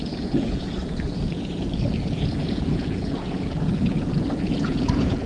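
Water sloshing and trickling against a small boat's hull, over a steady low rumble.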